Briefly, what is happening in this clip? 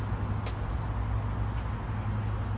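Steady low background hum by the water.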